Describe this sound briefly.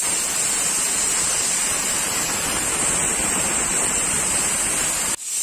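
Stovetop pressure cooker whistling as it comes up to pressure: a loud, steady jet of steam hissing out under the weight, with a high shrill tone.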